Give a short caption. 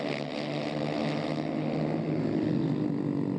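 Small single-cylinder engines of several 110 cc racing motorcycles running hard, their buzzing pitch rising and falling again and again as the bikes accelerate, shift and pass.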